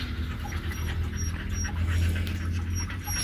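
Pit bull mother and her nursing puppies making quick, irregular soft noises: suckling and the mother panting. A steady low hum runs underneath.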